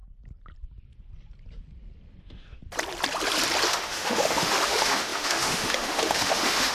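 Muffled underwater sound of bubbles and churning water for about three seconds, then an abrupt change to open-air wind and sea noise, a loud steady hiss.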